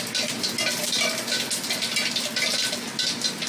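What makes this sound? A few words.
thunderstorm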